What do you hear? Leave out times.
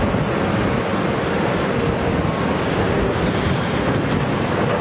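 Diesel engines of a Caterpillar 329E and a Hitachi Zaxis 250LCN crawler excavator running steadily under load, with gravel being scooped and poured from their buckets.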